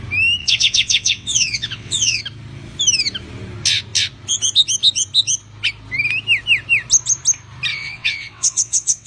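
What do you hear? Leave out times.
Tledekan gunung (mountain tledekan) songbird singing non-stop: rapid, varied whistled phrases full of quick rising and falling slurs, broken by only short gaps.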